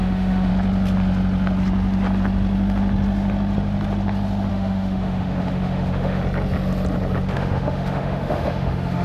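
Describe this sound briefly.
A Nissan Navara 4x4's engine running under load as it climbs a steep dirt track, slowly fading as it moves away.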